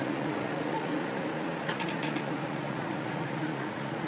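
A steady low mechanical hum, with a quick cluster of small clicks about two seconds in.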